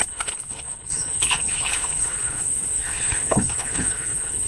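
A released mudskipper dropping into the water with small splashes, over a steady high-pitched insect drone.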